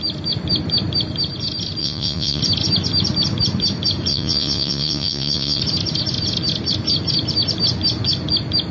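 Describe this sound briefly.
Recorded prinia (prenjak) call played from an MP3 lure player.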